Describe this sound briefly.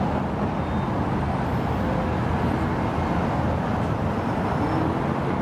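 Steady road traffic noise of cars and vans driving past on a busy city street, an even rumble with no sharp events.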